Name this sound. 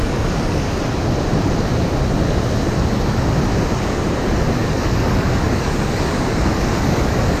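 ocean waves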